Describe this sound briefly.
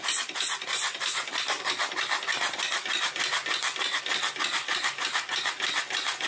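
Miniature live-steam walking-beam engine running fast, its cylinder exhaust and linkage giving a rapid, even chuffing clatter.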